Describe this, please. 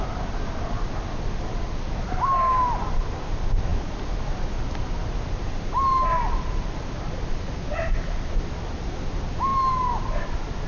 Soundscapes > Nature
Ambience Night StrangeWithDogsBirdWhistle Part2
Record - Zoom h1n. I was interested in bird sound at night, and decided to recorded it part 1
field-recording, eerie, soundscape, nature, strange, night, dogs, background, outdoor, ambient, whistle, mysterious, bird